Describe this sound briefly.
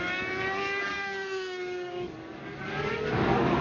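Superbike racing motorcycles at high revs on track.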